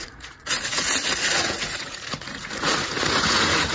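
Tissue paper and packing wrap crinkling and rustling as a handbag is unwrapped, with a short pause about half a second in.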